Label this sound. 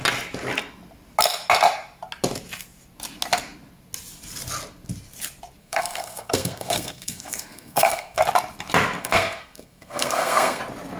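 cosmetic containers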